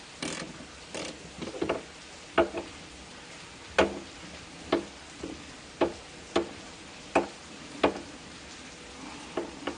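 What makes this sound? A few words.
ratchet wrench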